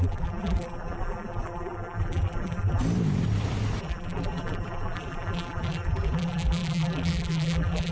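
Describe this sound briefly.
Motorboat underway: the engine hums steadily under wind noise on the microphone and water rushing past.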